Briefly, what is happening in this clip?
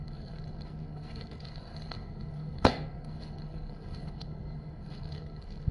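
Foam and plastic packing material being pulled off a bike handlebar by hand: light crinkling and crackling.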